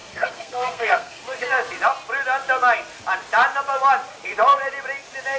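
Only speech: a man's fast, continuous commentary.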